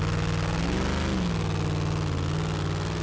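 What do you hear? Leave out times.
Engine of a super modified two-wheel-drive pulling truck running at low revs as it walks the sled slowly off the line.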